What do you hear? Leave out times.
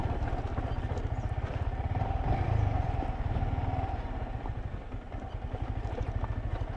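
Motorcycle engine running steadily on a trail ride.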